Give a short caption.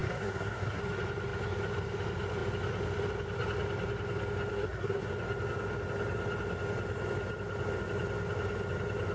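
Steady machine drone from pneumatic drilling work: a towed Ingersoll Rand air compressor running under load, feeding Airmobil 432 drill rigs drilling into the rock slope. A constant hum and a higher whine hold unchanged throughout.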